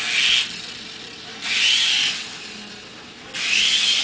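Small electric motor of a toy helicopter whirring in three short bursts, each a whine that rises and falls in pitch.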